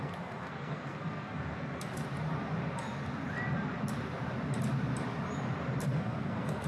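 Computer mouse clicking, about a dozen short, sharp clicks at irregular spacing, over a steady hiss of microphone and room noise.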